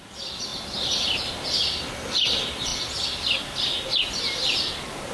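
Small birds chirping: a quick run of short, high chirps, several a second, each falling in pitch.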